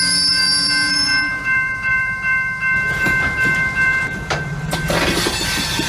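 Loaded covered hopper cars of a freight train rolling past, their wheels knocking over rail joints now and then, with a steady high-pitched wheel squeal held over the rumble.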